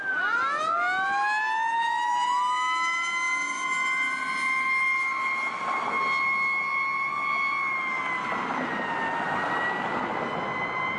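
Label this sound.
fire truck siren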